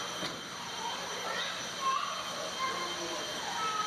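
Busy indoor exhibit ambience: a steady rushing noise with distant voices, and a few short high squeaks from about two seconds in.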